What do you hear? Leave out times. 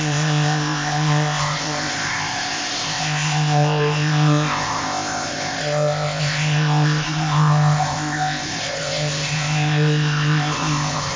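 Makita cordless random orbital sander running on the steel top plate of a welding table, sanding the surface to a finish. A steady motor hum that wavers slightly in pitch.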